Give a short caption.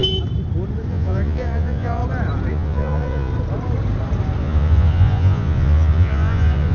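Busy street noise at night: a steady low rumble of traffic and motorbikes.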